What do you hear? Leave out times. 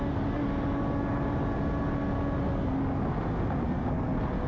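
A vehicle engine running steadily at cruising revs with small shifts in pitch.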